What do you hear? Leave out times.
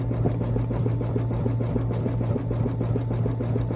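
Computerized embroidery machine stitching a satin-stitch outline: a steady motor hum under rapid, even needle strokes.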